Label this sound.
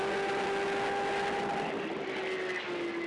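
motorcycle engine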